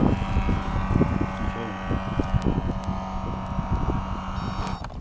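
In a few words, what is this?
boat motor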